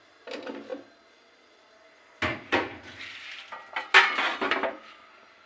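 Aluminium cooking pot and its lid clanking and knocking as the pot is covered. The sounds come in short clusters about half a second in, about two and a half seconds in, and again around four to four and a half seconds in, the last the loudest.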